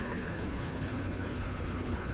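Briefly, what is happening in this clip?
Can-Am Renegade ATV engine running steadily while riding, its pitch rising and falling slightly with the throttle, over a continuous rushing noise of wind and travel.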